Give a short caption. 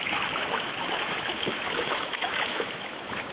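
Water rushing and splashing along the hull of a sit-on-top kayak moving under sail through choppy sea, a steady wash with many small splashes.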